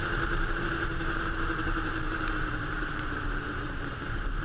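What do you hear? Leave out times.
Yamaha Banshee ATV's two-stroke twin-cylinder engine, on Toomey T5 expansion-chamber pipes, running under load as it is ridden.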